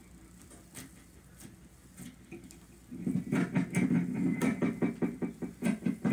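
Green slime being squished and pressed by hands on a table: sticky squelching with quick crackling pops as air pockets burst, mostly faint at first and starting in earnest about three seconds in.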